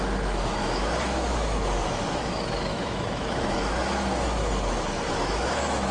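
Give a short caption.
Mazda BT-50's 3.0 L 4JJ3-TCX four-cylinder turbodiesel running with the bonnet open.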